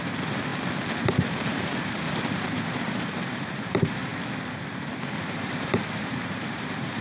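Computer mouse clicking: a quick double click about half a second in, another about three and a half seconds in, and a single click about five and a half seconds in, over a steady faint hiss.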